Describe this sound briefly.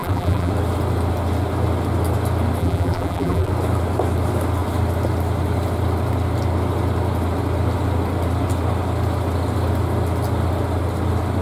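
KiHa 54 diesel railcar idling steadily with a low engine hum.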